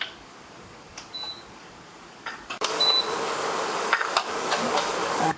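A spatula clicking and scraping against a wok of prawns in coconut milk. About two and a half seconds in, a steady hiss of the coconut-milk gravy cooking starts and stops suddenly near the end. Two short high beeps sound, one in the quieter first half and one just after the hiss starts.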